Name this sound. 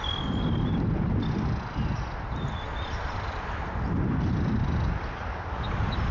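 wind noise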